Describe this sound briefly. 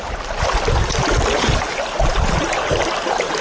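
Small creek's current running steadily over riffles, a rushing hiss.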